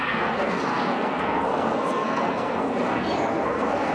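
Jet noise from a Kawasaki T-4 of the Blue Impulse display team flying with its smoke on: a steady rush, with voices of the crowd faintly under it.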